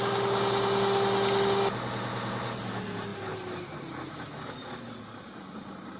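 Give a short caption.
Diesel engine and winch of a truck-mounted cable yarder running steadily with a high, even whine.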